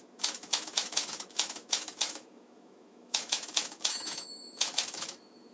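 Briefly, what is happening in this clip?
1956 Smith-Corona Silent Super manual typewriter being typed on.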